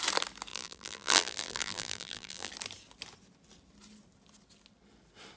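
Foil wrapper of a Panini Hoops basketball card pack crinkling and tearing open in gloved hands. The sound is loudest over the first three seconds, with a sharp tear about a second in, then fades to faint rustling as the cards come out.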